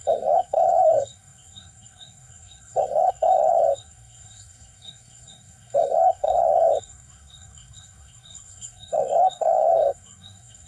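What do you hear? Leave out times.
Spotted dove (tekukur) cooing.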